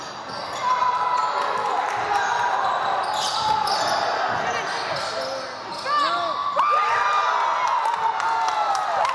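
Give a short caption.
Basketball game on a hardwood gym floor.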